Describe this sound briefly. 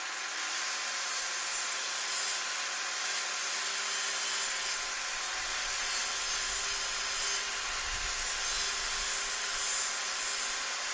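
DeWalt DWE7492 jobsite table saw running steadily with a constant motor whine as its blade cuts around a large-diameter PVC pipe turned by hand on the table.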